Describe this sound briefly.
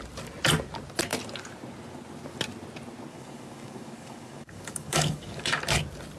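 Hands pressing and kneading a glossy slime, its trapped air pockets popping and clicking irregularly.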